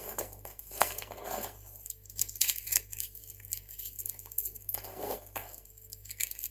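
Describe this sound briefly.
Hands rummaging through and squeezing a heap of dry recycled-soap flakes, giving irregular crisp rustling crunches.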